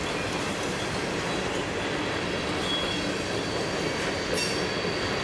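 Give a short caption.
Cars of a CSX mixed freight train rolling past: a steady, loud rumble of steel wheels on the rails.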